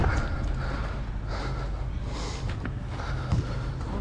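A footballer breathing hard during play, with a steady low rumble and sharp knocks at the start and about three and a half seconds in.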